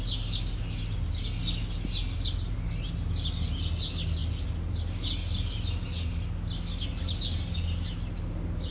Basbellain, Luxemburg - Basbellain, church cemetery, church bell
Auf dem Kirchfriedhof an einem Sommerabend. Die abendliche Atmosphäre des Ortes mit Kuhrufen, Vögeln in den Bäumen, leichtem Straßenverkehr, einem Flugzeug und die viertel vor neun Glocke der Kirche.
On the village cemetery on a summer evening. The town atmosphere with a cow calling, birds in the trees, light street traffic, a plane in the sky and the church bell at a quarter to nine.
Troisvierges, Luxembourg, 4 August 2012, ~21:00